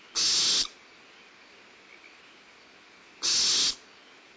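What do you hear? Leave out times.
Barn owl owlets giving their hissing, rasping begging calls.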